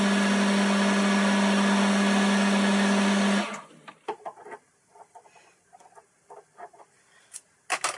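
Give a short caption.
Boxford lathe running with a steady hum while its tool turns a brass bar down to 10 mm diameter.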